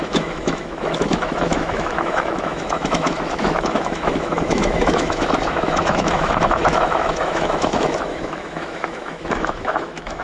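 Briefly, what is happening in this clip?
E-bike riding over a rocky dirt singletrack: tyres crunching and clattering over loose stones, with the bike rattling.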